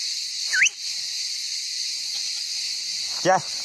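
Cicadas buzzing steadily in a high, even drone, with one short rising chirp a little under a second in.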